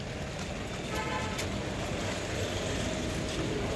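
Steady background rumble of road traffic and a busy public place, with faint, indistinct voices.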